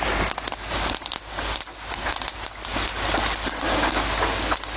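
Small fire of dry split kindling crackling, with many short sharp irregular pops and snaps, as more sticks are laid on it.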